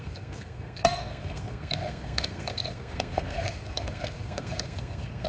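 Small white serving bucket (balti) being picked up and handled: a sharp clink about half a second in, then a run of light clicks and taps.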